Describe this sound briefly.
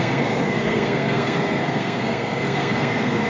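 Stroke sander running: the long abrasive belt runs steadily over its pulleys while a hand-held pressure block pushes it down onto a wooden harp panel. A steady high whine sits over the sanding noise.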